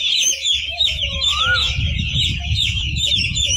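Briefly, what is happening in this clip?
Hundreds of day-old broiler chicks peeping all at once, a dense, unbroken high-pitched chorus of short chirps.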